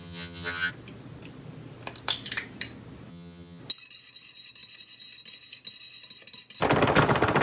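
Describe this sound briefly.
Light clicks and ticks of food being threaded onto wooden toothpicks over a wooden cutting board.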